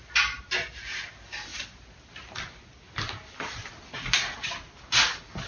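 Sheets of paper rustling as they are picked up and handled, in short scattered bursts, the loudest about three, four and five seconds in.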